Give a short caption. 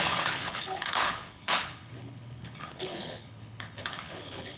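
Baby walker rolling on a hard floor: its small plastic wheels and metal frame clatter, with many sharp clicks and knocks as it moves and bumps.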